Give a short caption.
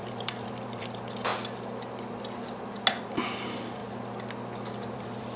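Lock pick and tension wrench working the pin stack of a brass Brinks padlock fitted with spool security pins, single-pin picking: faint, irregular small metallic clicks and scrapes, a few louder clicks among them, over a steady low hum.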